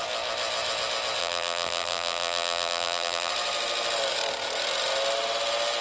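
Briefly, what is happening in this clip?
Vintage Proctor Silex blender motor running flat out, being run until it burns out.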